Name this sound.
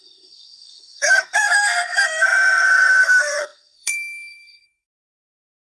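rooster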